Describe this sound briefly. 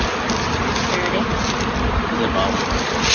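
Honeybees buzzing steadily around an open hive and bee package, a constant insect hum.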